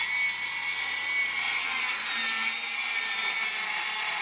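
Cordless circular saw spinning up and cutting through plywood: a steady high-pitched whine with blade noise, sagging slightly in pitch as the blade works through the sheet.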